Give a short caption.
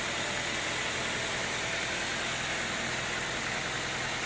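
Band sawmill running, its motor and blade making a steady mechanical noise.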